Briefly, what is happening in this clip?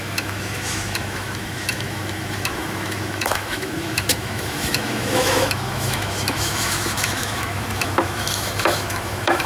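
Japanese wooden mantel clock's pendulum movement ticking steadily and evenly, over a low steady hum.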